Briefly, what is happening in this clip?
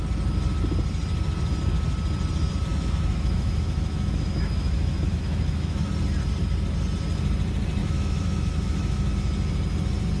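Helicopter engine and rotor noise heard from inside the cabin in flight: a loud, steady drone with a few constant high-pitched whines over it.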